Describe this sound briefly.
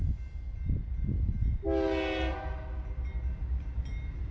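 A BNSF freight diesel locomotive's multi-tone air horn sounds four blasts for a grade crossing.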